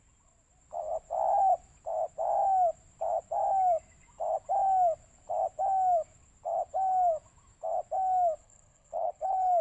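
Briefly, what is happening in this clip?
Spotted dove cooing.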